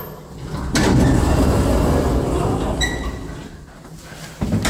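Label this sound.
elevator door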